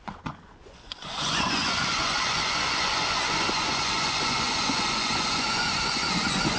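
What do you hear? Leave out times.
Cordless DeWalt drill spinning an ice auger through lake ice.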